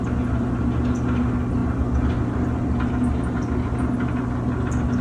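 Aquarium filter running: a steady low hum with faint water trickling and scattered small ticks, like bubbles popping at the surface.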